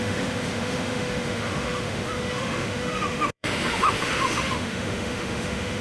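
Truck crane's engine running steadily with a constant hum under load, while small birds chirp now and then. The sound drops out for an instant about three and a half seconds in.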